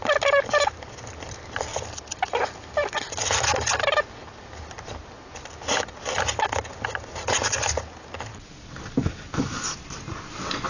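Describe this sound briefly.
Craft knife cutting through white card along a steel ruler.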